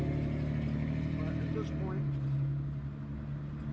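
A motor vehicle's engine running close by in a steady low hum that dips slightly in pitch about halfway through and dies away near the end.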